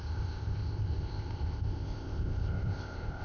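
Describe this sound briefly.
Engine and propeller of a radio-controlled scale model Dewoitine D.26 in flight overhead: a droning tone that wavers slowly in pitch, over a steady low rumble.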